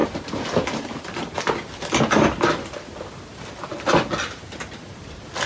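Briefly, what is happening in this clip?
Rummaging through small craft supplies by hand: scattered clicks, taps and light rattles of small items and packets being moved.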